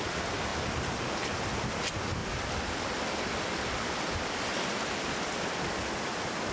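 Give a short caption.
Floodwater rushing steadily over the edge of a road, a continuous even hiss of running and splashing water.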